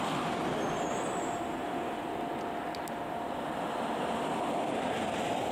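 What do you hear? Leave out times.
Fukushima Kotsu 7000-series electric train rolling slowly toward a level crossing, its running noise swelling and easing several times.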